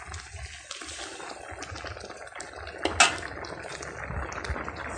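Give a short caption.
Metal ladle stirring a bubbling coconut-milk fish curry in a metal wok: a steady simmering hiss with a few sharp clinks of the ladle against the pan.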